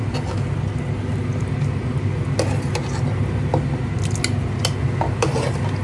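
Metal ladle dishing chicken and turnip curry out of a metal pot into a bowl: scattered short clinks and scrapes of the ladle against the pot, over a steady low hum.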